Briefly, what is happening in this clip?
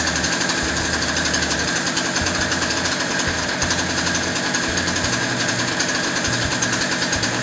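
Norton PGI 1100 portable generator's small two-stroke gasoline engine running steadily, with a constant high whine over the engine noise.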